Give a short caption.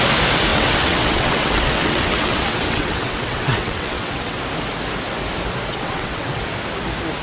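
Steady rushing of a creek's cascades, with no distinct events.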